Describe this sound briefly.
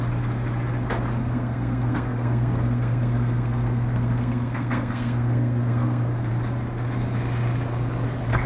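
Electric garage door opener running as the sectional garage door rolls up on its track: a steady motor hum with occasional clicks and rattles from the door.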